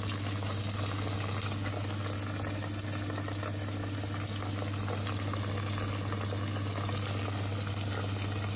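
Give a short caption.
Spring rolls deep-frying in a pot of hot oil.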